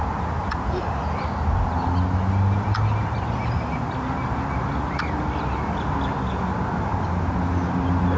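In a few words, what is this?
background noise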